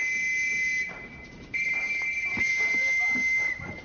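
Police whistle blown in two long shrill blasts, a shorter one and then a longer one of about two seconds that sags slightly in pitch at the end. It is raising the alarm during a chase.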